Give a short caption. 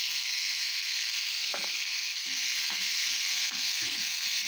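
A steel spoon scraping and stirring dry red chillies and garlic in a little oil in a cast-iron kadai, a scatter of clicks and scrapes.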